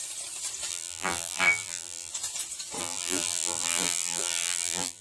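Chopped food sizzling in butter in a stainless steel pot while a steel spoon stirs it, scraping and clinking against the pot; the loudest clink, with a short ring, comes nearly one and a half seconds in. The sizzle cuts off abruptly about four and a half seconds in.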